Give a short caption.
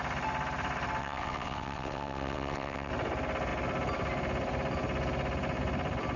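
Plastering machine's mixer motor and paddles running steadily while cork-lime insulating plaster is mixed in its tub, a constant whining hum with a deep drone beneath.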